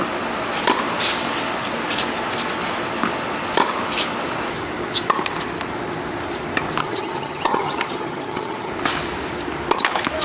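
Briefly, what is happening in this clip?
Tennis balls struck back and forth with rackets in a groundstroke rally.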